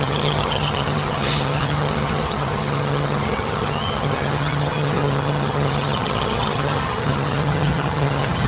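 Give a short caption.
Honeybees buzzing steadily around an open hive, the hum wavering in pitch as bees fly close.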